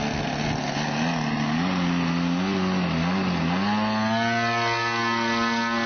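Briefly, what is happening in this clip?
DLE 55 single-cylinder two-stroke gas engine and propeller of a giant-scale RC aerobatic biplane in flight.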